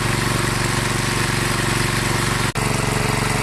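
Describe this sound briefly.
Small engine-driven water pump running steadily.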